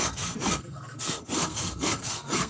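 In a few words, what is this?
handsaw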